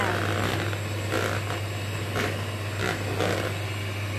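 Nikai electric hand mixer running steadily, its beaters whirring through cake batter in a bowl, with a few sharp knocks as the beaters strike the bowl.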